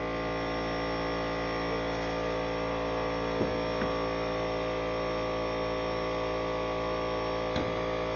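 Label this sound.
air compressor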